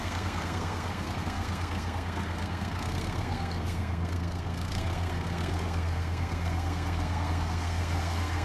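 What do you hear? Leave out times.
Heavy diesel engines running steadily: a Komatsu crawler dozer's engine while it pushes dirt.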